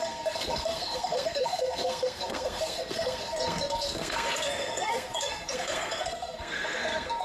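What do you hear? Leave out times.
Bells on a grazing flock of sheep clinking and jangling steadily, with a sheep bleating now and then.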